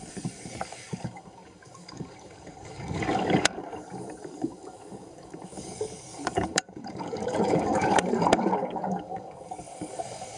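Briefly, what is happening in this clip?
Scuba regulator exhaust bubbles heard underwater.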